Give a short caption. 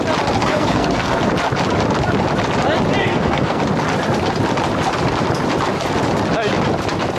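Voices of a crowd of runners calling out over the massed clatter of many Camargue horses' hooves on a paved road, with wind on the microphone.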